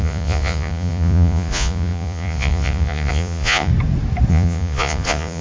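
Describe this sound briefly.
Scattered metallic clicks and scrapes as the locking pin of a new quick-release trolling-motor bracket is worked into place, still a little tight.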